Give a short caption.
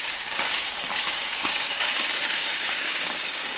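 Wire shopping cart being pushed over a snowy, rutted road, its metal basket and wheels rattling and clattering.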